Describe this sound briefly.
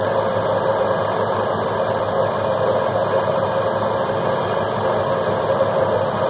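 Steady background hum of an engine or machinery, with a constant tone running through it and a fast, even pulsing high above.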